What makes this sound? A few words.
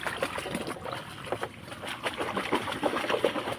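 water splashing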